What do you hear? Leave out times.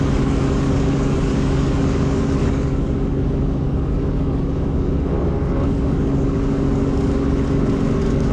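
Helicopter running steadily: a loud, constant drone with a steady hum under a wide hiss.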